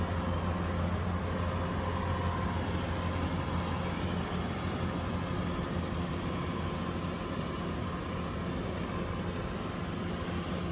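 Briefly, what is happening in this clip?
Kubota DC-105X combine harvester's diesel engine and threshing machinery running steadily while harvesting rice: a continuous deep hum with a steady mechanical whir over it.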